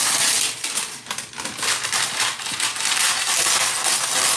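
Scissors cutting parchment paper: a run of crisp snips with the stiff paper crinkling and rustling, loudest right at the start and again shortly before the end.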